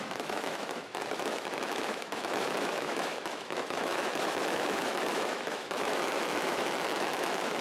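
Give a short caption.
Fireworks finale: a dense, continuous barrage of shell bursts and crackle.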